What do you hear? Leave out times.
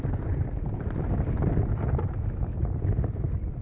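Wind buffeting a GoPro's microphone as a mountain bike rolls fast downhill over a stony dirt trail, with a dense patter of knocks and rattles from the bike over stones and roots.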